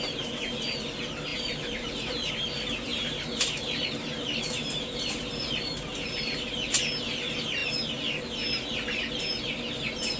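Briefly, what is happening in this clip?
A dense, continuous chorus of baby poultry chicks peeping in brooders.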